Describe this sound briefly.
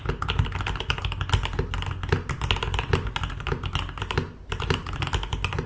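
Fast, continuous typing on a Rama Works M65-B aluminium mechanical keyboard with a brass plate, lubed and filmed Lilac switches and PBT keycaps: a dense stream of key strokes.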